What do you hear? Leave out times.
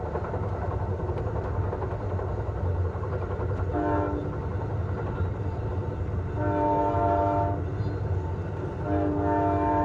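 Steady low rumble of a passenger train running, heard from inside a car.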